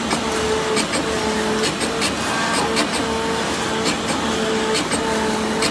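CNC oscillating knife cutting machine running as it cuts leather: a steady mechanical hum with a motor whine that switches on and off every half second or so as the head moves, and scattered clicks.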